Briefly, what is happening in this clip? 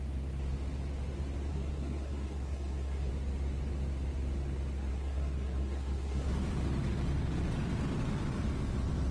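Propeller plane's engine drone heard from inside the cabin, steady and low.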